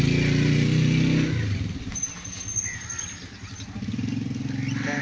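A motorcycle engine running, loud at first, dropping away about one and a half seconds in and coming back about four seconds in, with birds chirping faintly in the lull.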